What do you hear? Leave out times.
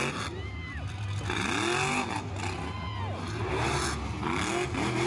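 Monster truck engine revving hard over and over, its pitch climbing and falling many times in quick succession.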